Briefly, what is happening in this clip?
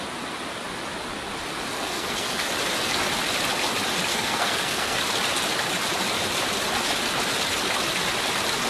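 Water of a small rocky stream and waterfall rushing steadily over rocks.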